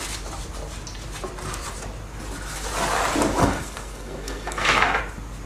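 Sheets of drawing paper being handled and slid across a table: two soft rustling swells, one about two and a half seconds in and a shorter one near the end.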